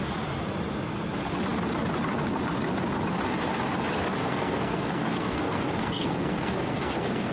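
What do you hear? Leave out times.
Kobelco SK200-10 hydraulic excavator working: its diesel engine runs steadily under load, with the clanking of its steel crawler tracks and scattered knocks.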